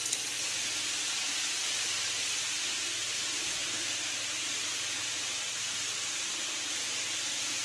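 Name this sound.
model train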